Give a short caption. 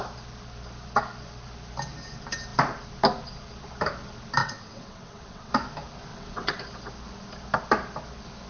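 Toy finger BMX knocked and scraped on a wooden desk edge during grind practice.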